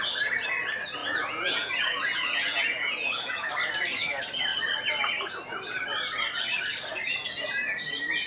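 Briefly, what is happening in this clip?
White-rumped shamas (murai batu) in contest cages singing without pause: a dense, fast jumble of whistles, chirps and harsh notes from more than one bird at once.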